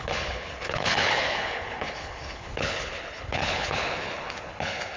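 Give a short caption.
A Category 2 consumer battery firework (Panda Feuerwerk 'Colorful Balloons') firing shot after shot, each tube launching a coloured star with a sharp bang.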